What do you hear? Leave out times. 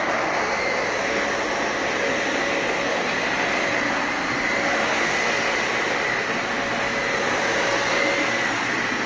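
Dyson Cinetic Big Ball canister vacuum running while it is pushed across carpet: a steady rush of air with a high whine held at one pitch.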